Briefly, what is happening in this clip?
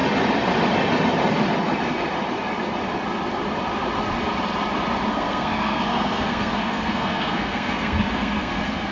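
An express train's LHB passenger coaches running past at speed: a steady rumble and rattle of wheels on the rails as the tail of the train goes by and pulls away.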